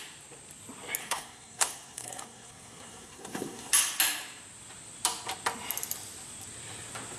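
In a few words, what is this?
ratchet wrench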